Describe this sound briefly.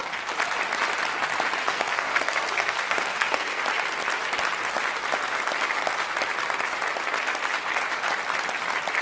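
Audience applauding steadily right after the piece ends.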